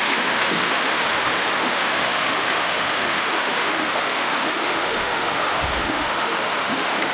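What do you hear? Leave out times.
Steady rush of water, streaming and dripping off a rock ledge into the river, and moving river water.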